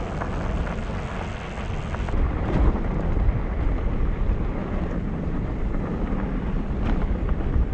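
Wind buffeting the microphone of a handlebar-mounted action camera on a moving bicycle, over a steady rumble of tyres rolling on a gravel road.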